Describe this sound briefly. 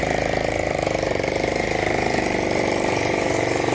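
Small engine of a homemade 4x4 mini jeep running steadily at idle.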